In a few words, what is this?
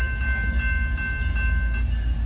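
train horn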